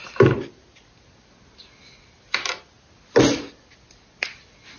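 Handling noises: about five light knocks and clicks, spaced apart, the loudest a little past the middle, from working with the CA glue and activator bottles on a subwoofer's voice coil and spider.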